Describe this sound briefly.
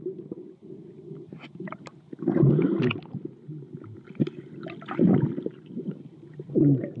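Muffled water sloshing and gurgling, heard through an iPhone's waterproof housing as it dips in and out of the water, with irregular knocks and scrapes from handling the case.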